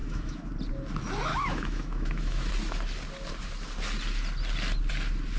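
Nylon fabric of a dome tent rustling and crinkling as it is handled during pitching, in uneven short scrapes. About a second in comes a short high chirp-like sound.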